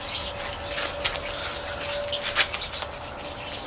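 Greenhouse watering system running just after filling up: a faint hiss of flowing water with a few scattered drips and ticks.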